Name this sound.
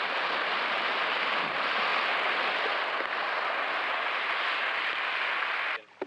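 motorboat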